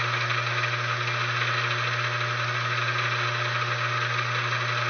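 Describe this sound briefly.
Vertical milling machine's spindle running with a steady, unchanging hum while an end mill is plunged down through an aluminum block.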